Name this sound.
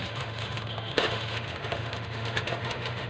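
plastic wrapper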